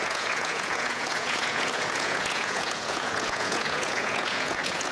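Large audience applauding, a dense and steady mass of clapping.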